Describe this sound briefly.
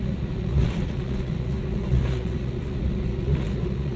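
Cabin noise of an Airbus A320-200 with its IAE V2500 engines running while taxiing: a steady low rumble under a constant hum, with irregular soft bumps and knocks from the airframe rolling over the taxiway.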